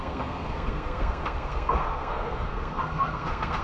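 Steady rushing of fast-flowing canyon water: a continuous loud noise with a heavy low rumble.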